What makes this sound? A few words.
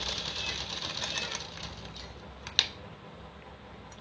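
sewing machine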